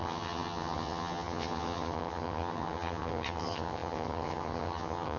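Aerosol canola-oil cooking spray hissing onto chicken drumsticks on a gas grill for about two seconds near the start. Underneath is the steady rushing noise of the lit gas grill.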